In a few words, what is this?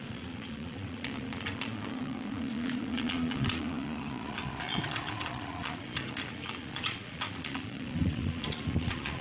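wrench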